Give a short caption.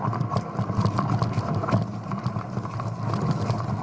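Mountain bike descending a rough dirt trail: a steady rumble with many small knocks and rattles as the bike bumps over the ground, and wind on the microphone.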